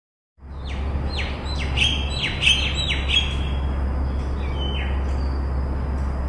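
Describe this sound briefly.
Birds chirping outdoors, a string of short falling calls over a steady low rumble.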